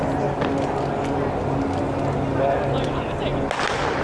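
Starter's pistol fired to start a race: two sharp cracks a split second apart near the end, over a low murmur of spectators.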